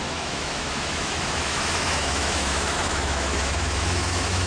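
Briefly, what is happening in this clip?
Street traffic.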